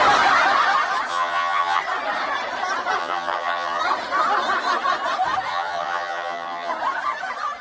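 Laughter from a crowd of many people, starting suddenly and slowly fading out.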